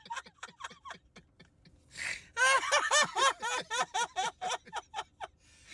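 A man laughing hard and uncontrollably: quick, quieter pulses at first, a sharp intake of breath about two seconds in, then a loud run of high-pitched 'ha' bursts, four or five a second, that fades out near the end.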